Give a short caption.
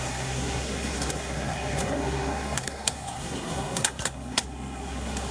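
Caterpillar 320D L long-reach excavator's diesel engine running under load, with a hydraulic whine that shifts in pitch as the boom works.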